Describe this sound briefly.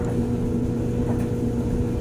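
Steady machine hum at one unchanging low pitch, with a few faint ticks over it.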